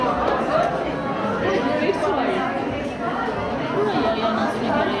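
Crowd chatter: many people talking at once, overlapping and unintelligible.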